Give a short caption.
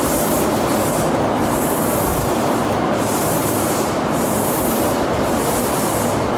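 Chalk rubbing back and forth across a blackboard as an area is shaded in.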